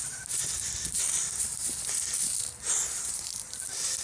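Footsteps and rustling through dry grass as a person walks, a crackly, irregular noise with a few sharper steps, over a steady low rumble.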